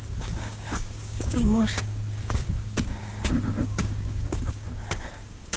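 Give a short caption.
Wind buffeting the microphone with a low rumble, over scattered footsteps on stone paving and stone steps.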